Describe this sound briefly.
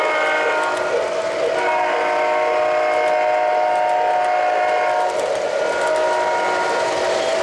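O-gauge model freight train rolling steadily along three-rail track, while the locomotive's onboard sound system blows a multi-note chime signal.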